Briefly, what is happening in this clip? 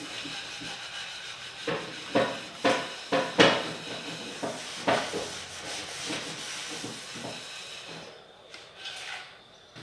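Scattered light taps and clicks as fingers set apple slices into a metal baking pan.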